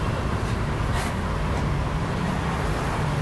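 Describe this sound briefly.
Steady road traffic noise, a dense rumble with most of its weight low down.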